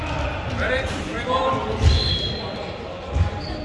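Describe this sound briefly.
Volleyball rally in a large echoing sports hall: several sharp smacks of hands on the ball.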